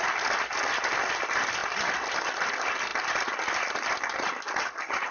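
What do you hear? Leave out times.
Cinema audience applauding, joined by the group on stage.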